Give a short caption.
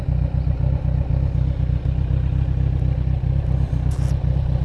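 Motorcycle engine idling steadily while stopped, a low, even drone.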